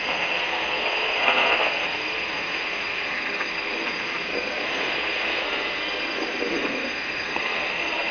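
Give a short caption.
Steady hiss and hum of an open radio intercom channel, with a faint, unchanging high whine and a few slow swells in the hiss.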